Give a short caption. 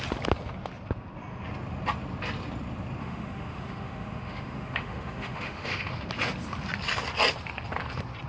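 Scraping, shuffling and knocking of a person crawling on pavement with a handheld camera, over a steady low rumble.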